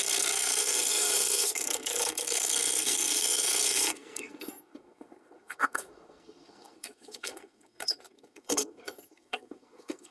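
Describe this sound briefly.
A steel turning tool cutting a spinning eucalyptus burl blank on a wood lathe: loud scraping of wood being sheared away, in a run of passes broken by short gaps.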